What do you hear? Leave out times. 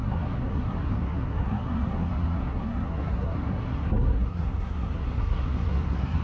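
Zetor 7245 tractor's four-cylinder diesel running steadily as a tipping trailer empties its load of wheat.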